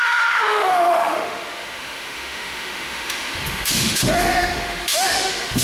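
Kendo players' kiai shouts: one long yell falling in pitch at the start, then, from about three and a half seconds in, a run of short sharp yells mixed with knocks and thuds of bamboo shinai strikes and feet stamping on the wooden floor.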